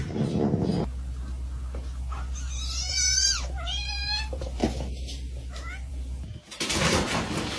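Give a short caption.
Cats meowing.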